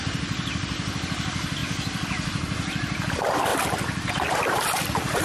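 A steady low engine chug runs throughout. From about three seconds in come irregular bursts of splashing, as a hooked fish pulls a floating plastic-bottle trap through the water.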